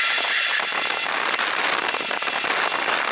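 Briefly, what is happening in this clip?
Sharp metal clinks and knocks from working over the open cooking chamber of an offset smoker.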